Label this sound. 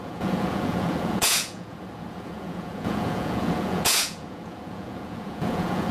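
air rifle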